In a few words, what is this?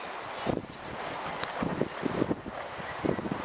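hiss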